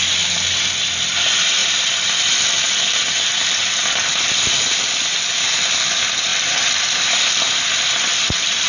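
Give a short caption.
Pieces of katla fish sizzling loudly as they fry in hot mustard oil in a wok.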